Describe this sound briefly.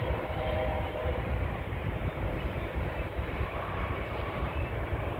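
Freight train rolling along the track, a steady low rumble of locomotives and cars.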